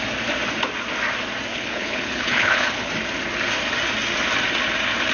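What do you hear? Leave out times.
Mixed vegetables and seafood in sauce sizzling over high heat in a stainless steel pot while being tossed and stirred with wooden spatulas, with a few light knocks.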